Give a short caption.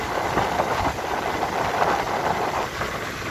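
Gusty wind buffeting the microphone over the steady wash of surf breaking on the shore.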